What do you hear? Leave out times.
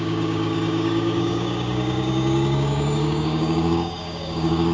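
Simulated engine sound from an ESP32 RC engine sound module, played through a small bar speaker.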